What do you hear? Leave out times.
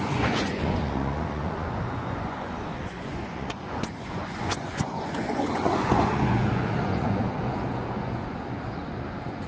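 City street traffic.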